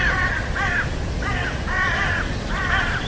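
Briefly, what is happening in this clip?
A roosting colony of egrets calling.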